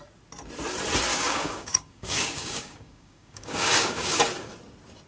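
Thick, hot strawberry jam being scraped out of a stainless steel pot into a glass jar: three scraping strokes, each a second or so long, with a few light clicks between them.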